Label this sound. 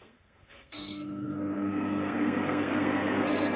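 induction cooktop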